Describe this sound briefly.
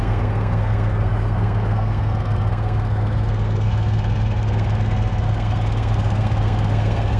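John Deere 8330 tractor's six-cylinder diesel engine running steadily under load while pulling a seed drill, a continuous low drone.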